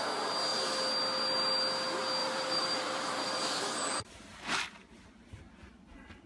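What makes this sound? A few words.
vacuum cleaner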